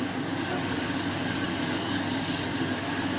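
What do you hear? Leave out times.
Steady low rumbling noise under faint crackling sizzle from a few drops of malpua batter frying in hot oil in a kadai. The drops are a test of whether the oil is hot enough.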